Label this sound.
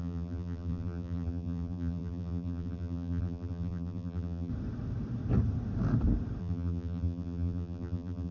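windshield wiper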